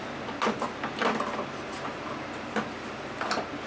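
Plastic featherboard being handled and shifted on a table saw top: a few light clicks and knocks, the loudest about half a second in and just past a second.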